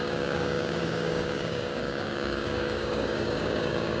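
Motorcycle engine running at a steady cruise on the open road, its pitch holding even, with wind rushing over the microphone.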